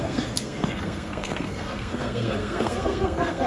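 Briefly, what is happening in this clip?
Footsteps on cobblestones, with indistinct voices of people talking nearby.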